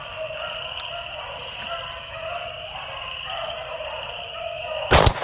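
A single shotgun shot about five seconds in, sharp and loud, with a short echo fading after it.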